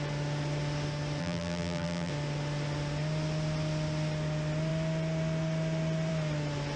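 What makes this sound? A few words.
model aircraft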